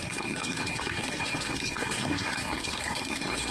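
Chicken curry simmering in a kadai: faint, scattered little pops of bubbles breaking in the thin gravy.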